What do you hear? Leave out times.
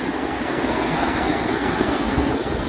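Steady rushing of whitewater rapids and a waterfall.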